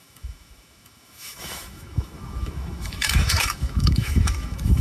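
Wind rumbling on the microphone, with a short cluster of sharp crackles about three seconds in.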